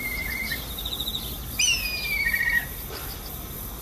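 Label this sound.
black kite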